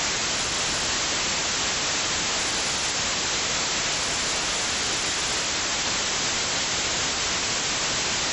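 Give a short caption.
Steady, even static hiss with no change in level.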